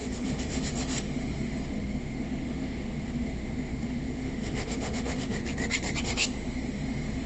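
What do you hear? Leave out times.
A hand file rasping across the threads of a metal double-male coupler in quick short strokes, dressing threads that were damaged in a vise.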